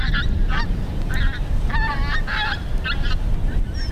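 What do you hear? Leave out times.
A flock of pink-footed geese calling in flight, many short, high honks overlapping throughout, over a steady low rumble.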